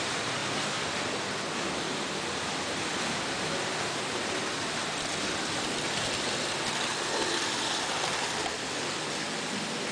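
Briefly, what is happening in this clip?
Märklin model trains running on metal M-track: a steady rolling noise of wheels on the rails and the locomotives' motors.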